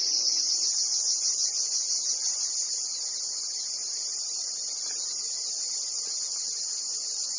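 Steady, high-pitched drone of a chorus of singing insects.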